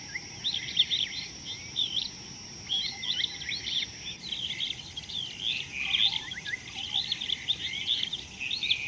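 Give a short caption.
Outdoor bird chorus.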